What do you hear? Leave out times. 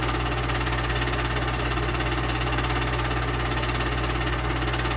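Steady mechanical whir from a running motor over a low, even hum, unchanging.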